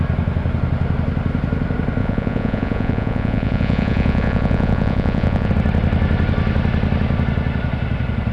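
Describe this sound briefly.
Loud, steady engine noise with a deep rumble and several steady tones over it, swelling slightly a few times.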